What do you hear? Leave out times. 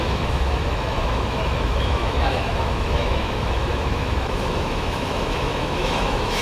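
Busy pit-garage ambience: a steady low rumble and hubbub with people talking in the background.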